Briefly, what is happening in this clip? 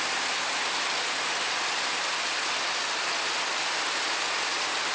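Heavy rain falling steadily, with a truck engine running low underneath.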